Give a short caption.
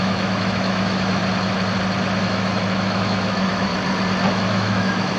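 John Deere 6210R tractor's 6.8-litre six-cylinder diesel engine running steadily.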